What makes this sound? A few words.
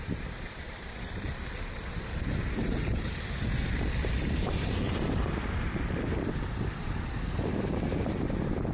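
car horn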